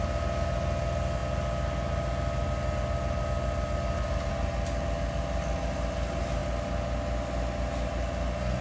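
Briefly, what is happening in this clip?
Asphalt paver's diesel engine running steadily, with a steady whine over its low drone.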